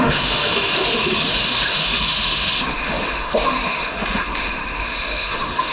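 A scuba diver's regulator hissing through one in-breath lasting about two and a half seconds and cutting off sharply, over the low, steady wash of the water.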